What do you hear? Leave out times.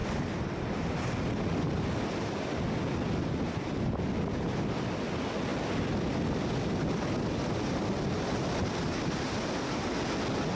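Steady, loud rush of airflow buffeting a body-worn camera's microphone during a speedflying glide.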